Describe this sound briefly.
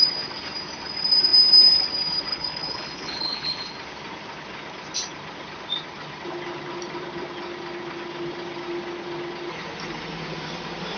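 Scania L94UB Wright Solar bus heard from inside the saloon while under way: a steady diesel engine hum and road noise with small rattles.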